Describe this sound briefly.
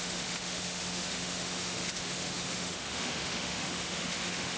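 Glass recycling plant machinery running: a steady low hum under a continuous even noise of material moving through the plant.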